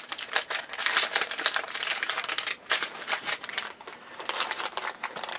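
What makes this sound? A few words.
wrapper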